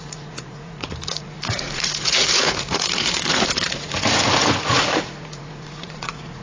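A 2021 Donruss baseball card pack's wrapper being torn open and crinkled, in two stretches of crackly tearing: one about one and a half seconds in and another about four seconds in. Around them it is near silent, with a few faint ticks.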